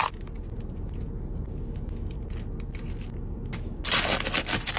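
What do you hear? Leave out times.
Takeaway food packaging being handled: aluminium foil crinkling and plastic and foam containers scraping and crackling in a string of short bursts, over a low steady hum.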